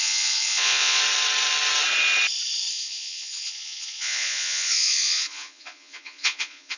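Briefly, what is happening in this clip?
Bandsaw cutting through a wooden board: a steady running whine and hiss of the blade in the wood, broken into several short takes with abrupt cuts.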